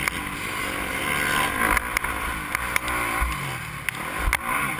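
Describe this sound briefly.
Yamaha motocross bike engine being ridden hard around a dirt track, its pitch climbing and dropping again and again through throttle changes and gear shifts, with scattered knocks from the bumps, heard from a helmet-mounted camera.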